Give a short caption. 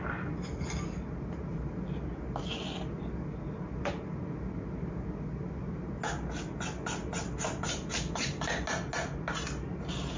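A spoon scraping and tapping against a stainless steel mixing bowl while batter is scooped out.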